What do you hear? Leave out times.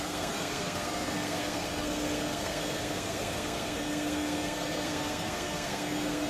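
Pro-R4A four-head CNC router running.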